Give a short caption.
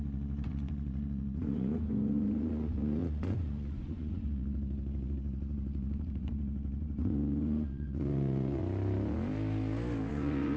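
Can-Am Outlander 850 XMR's V-twin engine revving up and down again and again while the ATV drives through mud.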